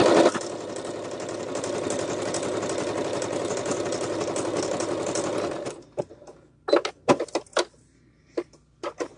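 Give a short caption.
Singer electric sewing machine stitching through thick plush fabric in two runs.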